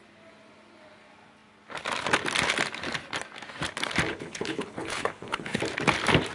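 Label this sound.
plastic wrap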